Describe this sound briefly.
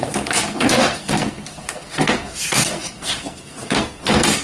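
Stiff plastic radiator-support trim cover being forced into place by hand, giving irregular scrapes, rubs and knocks as it is slid up under the grille.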